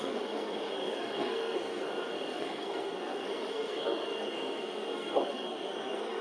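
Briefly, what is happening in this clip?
Electric train running on the rails, a steady rumble with scattered wheel-on-rail clicks and some wheel squeal.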